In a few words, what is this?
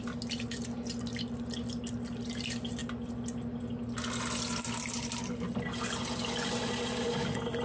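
grain washing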